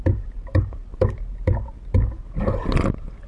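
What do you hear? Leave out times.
Water moving around a camera as a spearfisherman surfaces and swims underwater.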